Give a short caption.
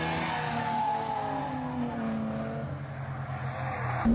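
Drift cars sliding with engines held high in the revs and tyres squealing.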